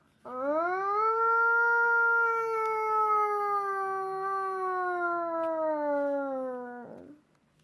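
A child imitating a siren with his voice: one long wail that rises quickly, then slowly sinks in pitch for about six seconds and stops abruptly.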